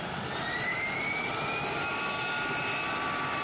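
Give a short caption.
Airbus A320's twin turbofan engines spooling up to takeoff thrust.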